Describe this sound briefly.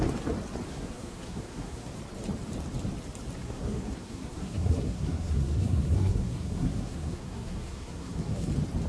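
Thunderstorm: steady rain with low rolling thunder.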